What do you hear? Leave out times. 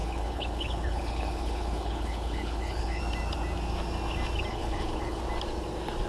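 Birds calling outdoors, with scattered chirps and short gliding calls over a faint steady hum and low wind rumble.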